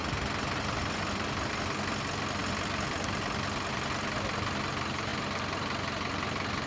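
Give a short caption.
Farm machinery engine idling steadily, an even sound with no change in pace.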